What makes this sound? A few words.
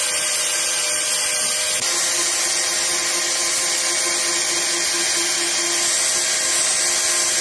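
angle grinder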